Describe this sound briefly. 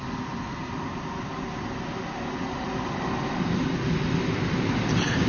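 EN57 electric multiple unit pulling into the station, its running noise growing steadily louder as it approaches.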